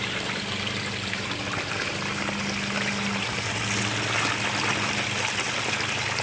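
Water splashing and trickling steadily as a small garden-pond waterfall pours off stacked stones into a preformed plastic pond, along with a pond fountain's spray. A steady low hum runs underneath.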